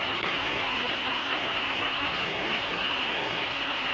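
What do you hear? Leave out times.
Steady rushing of river water, an even hiss with no separate splashes or other events.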